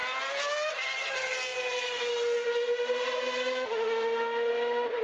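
A 2012 Formula One car's 2.4-litre V8 racing engine at very high revs, loud. The pitch climbs steeply, drops suddenly about half a second in, then holds a high steady note, with another sudden step about three and a half seconds in and a falling pitch near the end.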